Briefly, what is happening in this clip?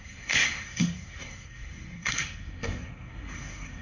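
Tarot cards handled and laid down on a table: about six sharp slaps and clicks.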